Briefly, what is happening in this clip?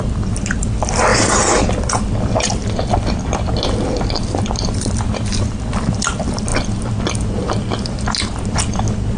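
A person biting and chewing crunchy food, with many small crunches and clicks.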